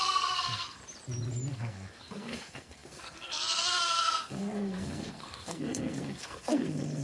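Zwartbles lambs bleating: three high, wavering bleats, one at the start, one about three and a half seconds in and one near the end.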